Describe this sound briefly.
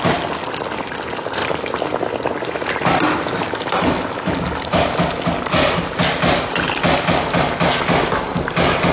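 Pot of chicken cooking hard on an electric hot plate, bubbling and spattering with a dense, irregular crackle of pops and a few sharper clicks.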